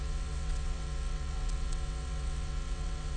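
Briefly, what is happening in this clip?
Steady electrical mains hum with a ladder of higher overtones, unchanging throughout; nothing else is heard.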